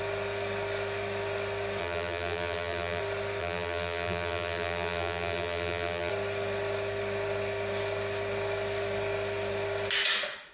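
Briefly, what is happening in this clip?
Electric vacuum pump running with a steady hum, pulling vacuum on a resin-infusion bag over a carbon fiber layup.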